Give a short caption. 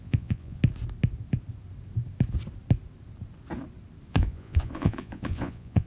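Stylus tapping and scratching on a tablet's surface while writing by hand.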